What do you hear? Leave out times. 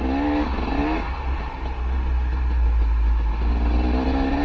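Dirt bike engine being ridden, revving up in repeated rising runs and easing off between them, over a steady low rumble.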